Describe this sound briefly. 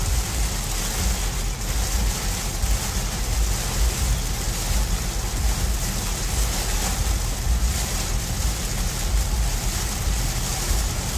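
Heavy rain hitting a car's roof and windshield, heard from inside the cabin, over a steady hiss and rumble of tyres on a flooded highway.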